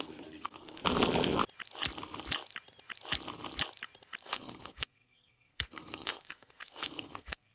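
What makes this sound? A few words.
chewing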